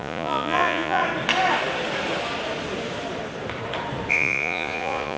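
Ice rink ambience during a stoppage in play: distant voices of players and spectators, a sharp knock about a second in, and a steady high tone lasting about a second near the end.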